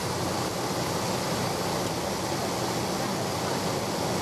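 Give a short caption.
Piston engine and rushing air heard from inside the cabin of a single-engine light aircraft landing on a dirt airstrip.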